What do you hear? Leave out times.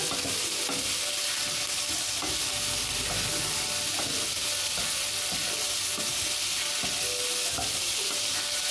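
Asparagus sizzling in oil in a frying pan while a wooden spatula stirs it, scraping and knocking against the pan. A steady hiss runs under scattered clicks.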